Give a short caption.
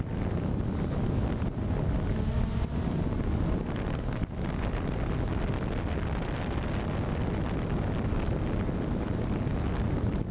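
Multirotor drone's electric motors and propellers heard from the onboard camera.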